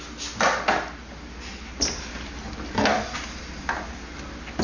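A few light knocks and handling sounds as a small torpedo level is set and held against the edge of a dishwasher.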